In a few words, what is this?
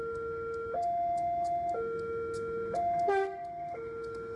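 level crossing alarm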